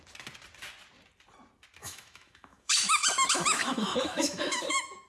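A dog's squeaky plush toy squeaked over and over as a Maltese chews and shakes it in play. The squeaking starts loud and fast about three seconds in, after softer rustling.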